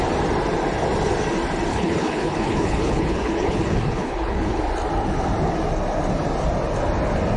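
Container wagons of a freight train rolling past on the track, a steady noise of wheels on rail.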